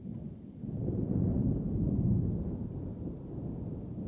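Deep rolling rumble of thunder, swelling over the first second and then slowly easing.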